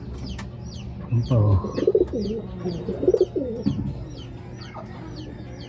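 Birds in a racing-pigeon loft: short, high, falling chirps repeating several times a second, with lower calls and a brief voice between about one and three and a half seconds in.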